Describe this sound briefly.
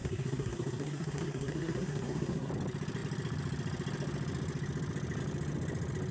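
Gasoline engine of a small fishing bangka running steadily, a loud even drone with a fast regular pulse.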